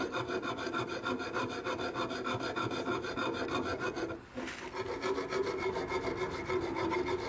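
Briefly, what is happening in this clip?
A bare hacksaw blade, held by hand, sawing through steel rebar: rapid, steady back-and-forth rasping strokes.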